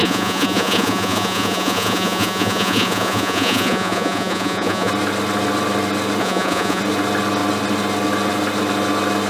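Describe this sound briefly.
Small hobby lathe running steadily with a motor hum while its carbide insert tool turns a stainless steel bar.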